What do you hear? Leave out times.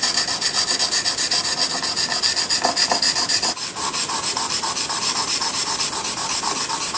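A block of polishing charcoal rubbed in quick back-and-forth strokes over cured black urushi lacquer on the wooden scabbard, wet-polishing the layer flat before the next coat.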